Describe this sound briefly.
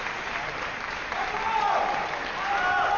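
Audience applauding steadily in a concert hall.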